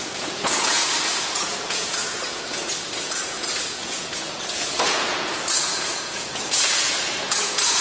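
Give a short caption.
Fencers' footwork on the piste and épée blades meeting: a busy run of sharp knocks, taps and thuds in a large, echoing hall, over a steady hall murmur.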